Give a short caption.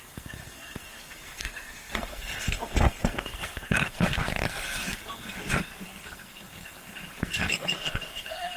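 Choppy lake water slapping and sloshing against the side of a small boat.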